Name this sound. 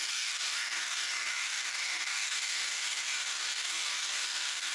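jigsaw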